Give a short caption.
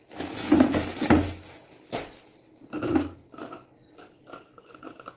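Plastic packaging rustling and hard plastic knocking as wrapped mop refills are pulled out of a plastic spin-mop bucket.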